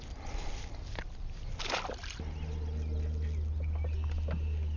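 Wind and water around a small fishing boat, with a couple of short knocks. About halfway through, a steady low hum sets in and runs on.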